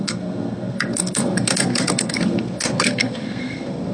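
Typing on a computer keyboard: irregular clusters of quick key clicks with short pauses between them, and a last couple of keystrokes near the end.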